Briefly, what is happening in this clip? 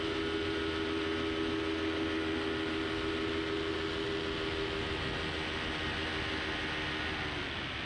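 Paramotor engine and propeller running steadily in flight, a constant droning note over wind noise.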